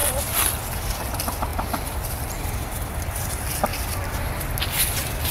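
Chickens clucking softly, faint, a few short clucks in a row, with light scratching in the dry leaves and compost.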